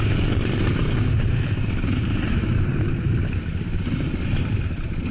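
Enduro dirt bike engine running under throttle on a rocky uphill trail, heard close from a mount on the bike, easing off slightly toward the end.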